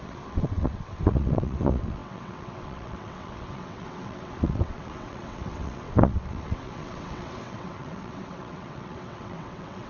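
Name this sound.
wind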